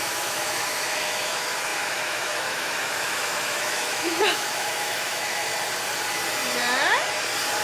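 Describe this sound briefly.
Revlon 360-surround hair dryer with an AC motor running steadily: a rush of air with a faint steady whine, blowing down onto short hair.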